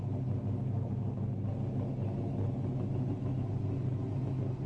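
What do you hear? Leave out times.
Chevrolet 283 small-block V8, fitted with an aftermarket cam and headers, idling steadily.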